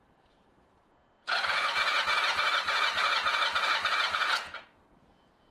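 Kawasaki ZR7 inline-four spun over by its electric starter for about three seconds, starting about one and a half seconds in, during a compression test on cylinder 1. The gauge then reads 11.5, a healthy compression.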